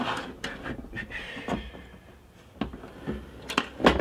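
Clicks, knocks and scraping as an oscilloscope's main circuit board is slid out of its metal chassis, with the loudest cluster of knocks near the end.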